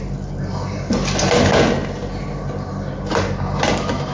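Metal utensil knocking and scraping against a large metal pot while noodles and vegetables are tossed: a run of clatter about a second in, loudest near the two-second mark, then two sharper knocks a little after three seconds, over a steady low hum.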